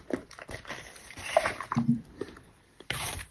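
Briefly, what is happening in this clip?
A person biting and chewing a chunk of microwave-baked cornstarch, a soft, airy crunch that comes in irregular bursts of crackling bites.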